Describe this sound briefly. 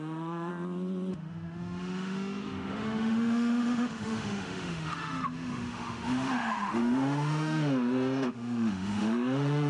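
Peugeot 206 rally car's engine revving hard, the pitch climbing and dropping again and again as it accelerates, shifts and brakes through tight corners, with tyres squealing.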